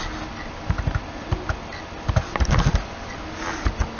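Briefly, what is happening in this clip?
Typing on a computer keyboard: a few short runs of key clicks with pauses between.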